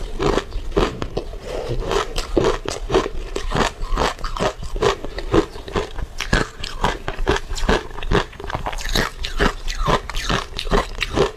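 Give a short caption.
Frozen matcha shaved ice being bitten and chewed close to the microphone: a dense, continuous crunching and crackling of ice breaking between the teeth.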